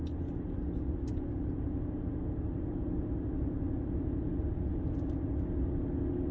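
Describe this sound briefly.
Car driving at highway speed: steady tyre and engine rumble with a constant low hum.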